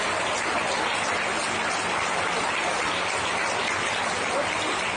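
Audience applause: steady, dense clapping.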